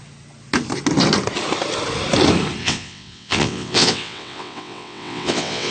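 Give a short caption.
Skateboard wheels rolling over concrete, broken by several sharp clacks and slaps of the board hitting the ground and a metal ramp.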